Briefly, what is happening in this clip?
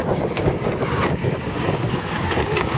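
Wind buffeting the microphone over the running of racing boats out on the water, a steady rushing noise without a clear engine pitch.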